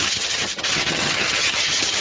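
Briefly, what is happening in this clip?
Workbench handling noises from gluing an aluminium plate onto a plywood panel: hands rubbing and pressing on the metal sheet, with knocks and thumps as heavy weights are set down.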